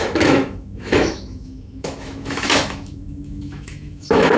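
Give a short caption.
Four short bursts of clatter and rustling as things are handled or moved about a room.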